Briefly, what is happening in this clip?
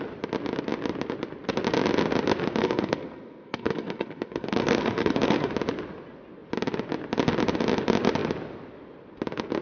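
Aerial fireworks display: volleys of shells bursting in dense clusters of sharp bangs and crackles.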